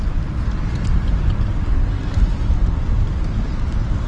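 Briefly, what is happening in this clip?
Wind buffeting a chest-mounted action camera's microphone while riding a road bike: a steady, heavy low rumble with an even rushing noise over it.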